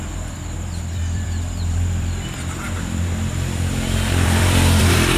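Low drone of a passing motor vehicle's engine, growing louder and at its loudest about five seconds in.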